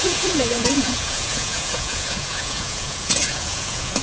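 Chicken pieces sizzling and spitting in hot oil in a metal kadai as a metal spatula stirs them, with a steady hiss throughout. Two sharp clicks of the spatula on the pan come about a second in and near the end.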